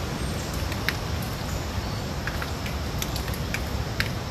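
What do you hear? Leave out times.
Scattered water drops ticking sharply onto leaves at irregular intervals, over a steady low rumble of wind.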